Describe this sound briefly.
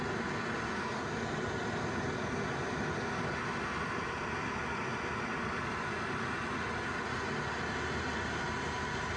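Hand-held gas torch burning steadily with a constant rushing hiss as its blue flame heats a rusted fitting.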